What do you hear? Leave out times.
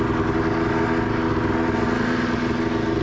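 Snowmobile engine running hard at nearly steady revs, with small dips and shifts in pitch, as the sled works through deep snow.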